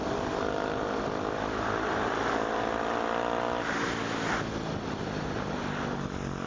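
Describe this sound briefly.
Motorcycle engines heard from a helmet camera while riding, the pitch rising as the bike accelerates and dropping back at each gear change, several times over, with steady wind noise on the microphone.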